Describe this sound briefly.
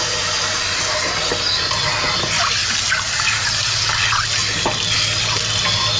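Water from a pressurised hose spraying through a tank-rinsing wand inside a 10-gallon RV water heater tank, splashing and pouring out of the open anode-rod port as sediment is flushed out. A steady rush of water with a few small knocks.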